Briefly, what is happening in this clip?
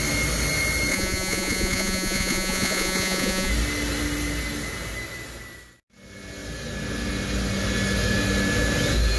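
Jet truck's turbine engine running in place with a steady high whine over a loud rush.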